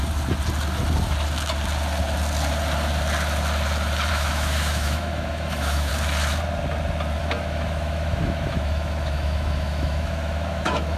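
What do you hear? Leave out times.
Terex TC37 mini excavator's diesel engine running steadily while the machine swings and works its arm.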